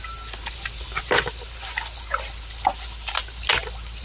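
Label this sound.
cooking pot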